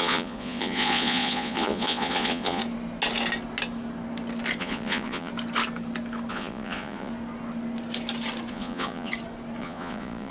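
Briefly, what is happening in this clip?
Cafe drink preparation: cups, utensils and containers clattering and scraping.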